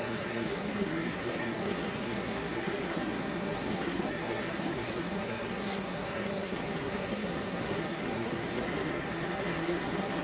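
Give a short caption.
Engine cooling fan of a MAN Lion's City articulated CNG bus with a MAN E2876 LUH03 engine, running noisily while the bus stands still, heard from inside the passenger cabin. The sound is a steady drone of several held tones that does not change.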